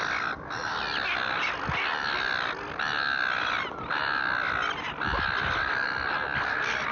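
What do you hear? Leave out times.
A flock of silver gulls calling, many short calls overlapping in a continuous chorus with brief lulls.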